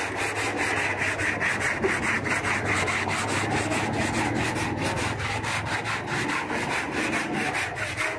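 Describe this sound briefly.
Hand sanding on the body of a Suzuki Bolan van, an abrasive pad rubbed back and forth over the door sill in rapid, steady strokes to take down old paint and filler.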